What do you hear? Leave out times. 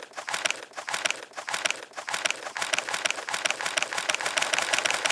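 Paper calendar pages flipped off in quick succession.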